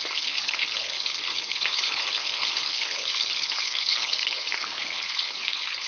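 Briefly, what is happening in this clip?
Breaded chicken pieces shallow-frying in hot oil in a pan: a steady sizzle scattered with small crackling pops.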